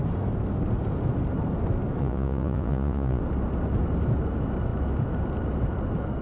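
A loud, steady low rumble: dense noise with no clear pitch, heaviest in the bass.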